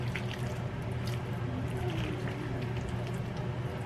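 Thick, wet pot pie filling being stirred with a silicone spatula in a stainless steel bowl: soft squelching with a few light scrapes and taps against the bowl, over a steady low hum.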